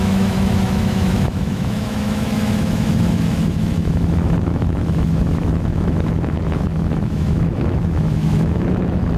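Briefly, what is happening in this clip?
DJI Flame Wheel F550 hexacopter's six motors and propellers buzzing steadily in flight, heard from its onboard camera, the pitch of the motor tones shifting up and down as their speeds adjust.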